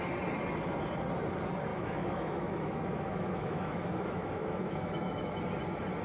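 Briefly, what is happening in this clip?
Model railway diesel shunting locomotive running steadily along the layout with a train of freight wagons.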